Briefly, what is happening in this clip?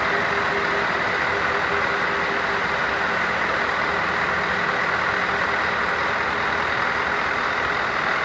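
Scania R164 480 truck's diesel V8 idling steadily, first inside an enclosed hall.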